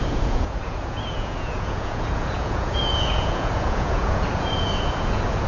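Tree frogs calling: short, high calls that fall slightly, repeated every second or two, over a steady low outdoor rumble.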